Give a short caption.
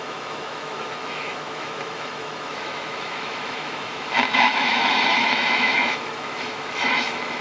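Murphy TA154 five-valve AM/shortwave radio being tuned between stations: steady static hiss from the loudspeaker.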